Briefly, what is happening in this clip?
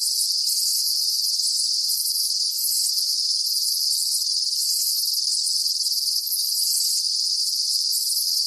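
Insect chorus: a steady high-pitched trill.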